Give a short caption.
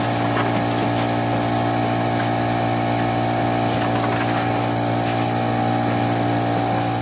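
Air blow gun on a coiled air hose blasting compressed air to clear sanding dust off a plastic mower hood.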